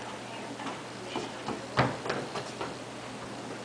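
A few light taps and clicks in a quiet room, the sharpest about two seconds in.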